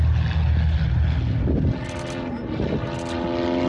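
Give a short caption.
Light propeller planes' piston engines running: first a close aircraft taxiing.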